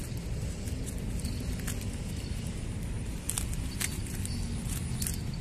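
Caught fish flapping in a mesh keepnet lifted out of the water, giving irregular wet slaps and taps over a steady low rumble. The loudest slap comes near the end.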